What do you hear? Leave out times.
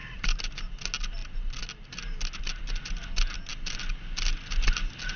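Wind buffeting the microphone of a helmet-mounted camera on a moving BMX rider, over a steady rumble of tyres rolling on asphalt, with frequent sharp clicks and rattles from the bike and the camera mount.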